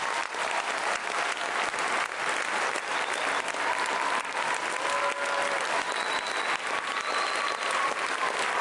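Audience applauding, a dense steady patter of clapping that breaks out just as the choir's singing stops.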